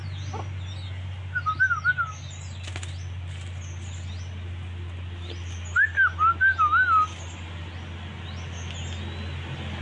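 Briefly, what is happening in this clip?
Common flameback woodpecker giving short chattering calls, four bursts of a few quick notes.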